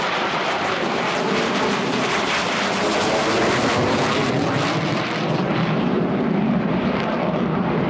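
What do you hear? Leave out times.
Fighter jet flying a display pass with afterburner lit.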